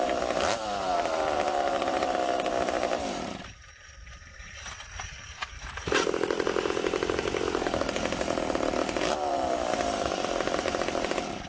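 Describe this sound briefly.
McCulloch Super Pro 70 two-stroke chainsaw engine, freshly ported and on its first runs with no bar fitted, being revved.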